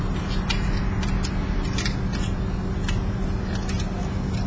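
Light, irregular clicks and ticks of a small plastic connector and its thin copper wires being handled and picked apart by hand, over a steady low hum.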